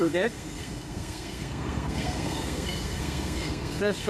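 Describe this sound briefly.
Steady low rumble of road traffic passing close by.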